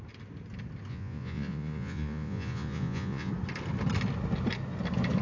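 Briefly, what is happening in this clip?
Full-size pickup truck driving past on a snow-packed road: its engine running while the tyres crunch and crackle over the packed snow.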